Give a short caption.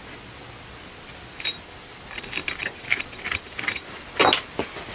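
A wooden hatchet-handle blank clamped in a bench vise being shaped with a hand rasp.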